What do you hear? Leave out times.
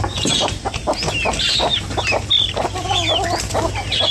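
Chickens clucking.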